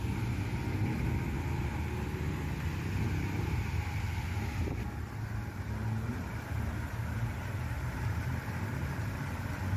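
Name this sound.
road traffic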